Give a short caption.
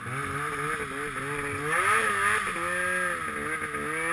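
Snowmobile engine ridden through deep snow.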